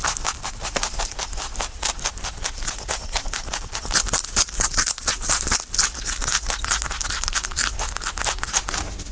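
Rabbit chewing a raw carrot right at a microphone: a fast, continuous run of crisp crunching clicks.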